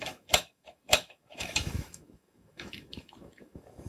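Small screwdriver driving screws into the metal fan mount of a drive enclosure. Three sharp clicks in the first second and a half, a longer scraping rasp about two seconds in, then lighter scratching and ticking.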